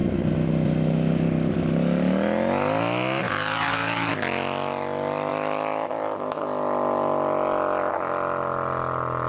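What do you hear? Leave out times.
KTM Duke 790/890 parallel-twin motorcycle with an Austin Racing RS22 de-cat underseat exhaust, loud and growing louder as it approaches.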